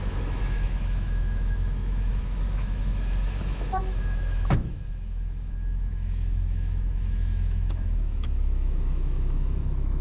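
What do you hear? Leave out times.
1983 Toyota Corolla KE70's 1.3-litre carburetted four-cylinder engine running steadily while driving.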